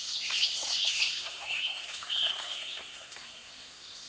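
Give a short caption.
Songbirds singing.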